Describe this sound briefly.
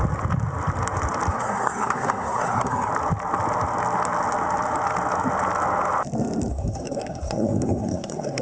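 Water noise picked up by a camera underwater.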